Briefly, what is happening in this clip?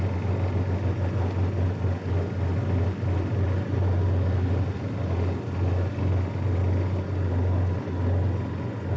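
The small engine of a John Deere riding lawn tractor running steadily as it is driven along, a low drone with a fast, even flutter.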